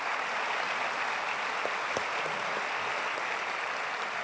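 A large congregation applauding steadily.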